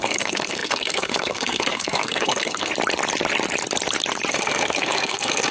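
Wet slurry bubbling and fizzing with a dense crackle of tiny pops as a thin metal rod is worked through it, raising a froth of small bubbles.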